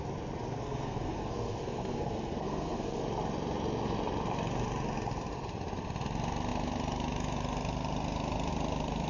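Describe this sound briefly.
Small go-kart engine running as a kart laps the track.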